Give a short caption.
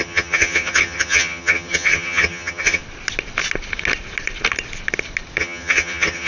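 Continuous crackling and scraping from a collar-mounted GoPro Hero 3+ in its housing, rubbed by the miniature schnauzer's beard fur and jostled as the dog moves through grass. The sound comes as a quick, uneven run of sharp clicks and rustles.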